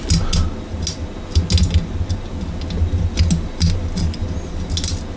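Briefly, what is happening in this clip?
Lock pick and tension wrench working the pins of a Master Lock 685EURD five-pin padlock cylinder: irregular small metallic clicks and ticks as the pins are lifted one at a time (single-pin picking).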